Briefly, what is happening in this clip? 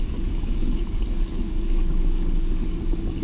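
Small outboard motor running steadily at trolling speed, with water splashing and sloshing close to the boat.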